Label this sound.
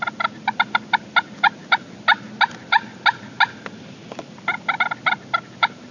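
turkey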